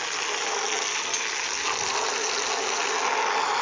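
Garden hose running, a steady stream of water gushing out and splashing onto wet dirt.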